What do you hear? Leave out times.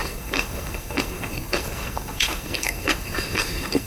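Close-miked mouth sounds of someone eating a leafy ssam wrap of bossam (boiled pork): wet chewing with many short crisp crunches and clicks.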